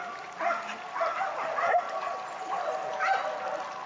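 Hunting dogs yelping and barking at irregular intervals, a pack working a wild boar hunt. A single sharp knock about one and a half seconds in.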